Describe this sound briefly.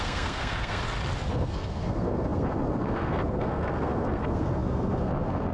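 Wind buffeting the action camera's microphone while skiing down a groomed piste, with the skis hissing and scraping over the snow, swelling in a few surges as the skier turns.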